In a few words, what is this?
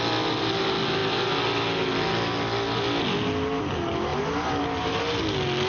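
car engine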